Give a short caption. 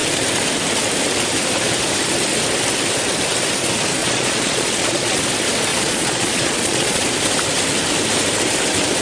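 Rushing water flowing steadily, an even, unbroken hiss with no change in level.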